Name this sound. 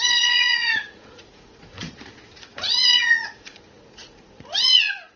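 cat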